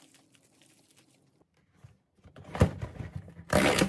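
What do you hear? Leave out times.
Cardboard meal-kit box being handled and its plastic packaging torn open: loud rustling, crinkling and tearing in spurts, between quieter light handling clicks.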